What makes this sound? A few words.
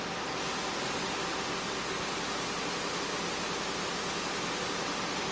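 printing press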